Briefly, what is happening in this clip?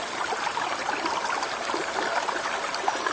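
Shallow stream running over and around rocks: a steady babble of small splashes and gurgles, even throughout.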